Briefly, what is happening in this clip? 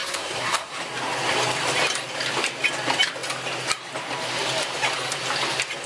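Automatic micro switch assembly machine running.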